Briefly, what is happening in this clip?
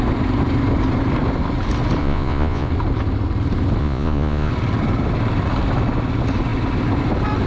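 Royal Enfield Himalayan's single-cylinder engine running at a steady cruise on a rough, dusty road, with wind noise over the camera microphone.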